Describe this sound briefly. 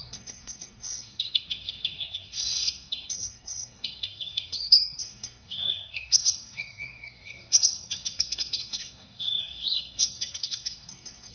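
Caged male purple-throated sunbird (the 'kolibri ninja' of Indonesian bird keepers) singing without letup: a fast, high twittering of short chirps, trills and quick up-and-down notes, broken only by brief pauses.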